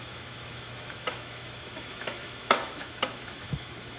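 Scattered light clicks and knocks from the hinged rear entry hatch of an Orlan spacesuit as it is swung open by hand, the loudest a little under three seconds in, over a steady low hum.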